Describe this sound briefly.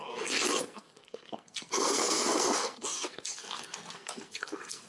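Close-up eating sounds: a spoon clinking on a bowl, slurping and chewing of rice soaked in spicy ramen broth, with a few louder slurps.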